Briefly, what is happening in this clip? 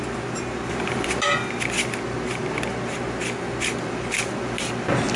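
A spoon stirring a thick basil-mayonnaise sauce in a small ceramic bowl, clinking and scraping against the sides in quick irregular taps, each with a short ring.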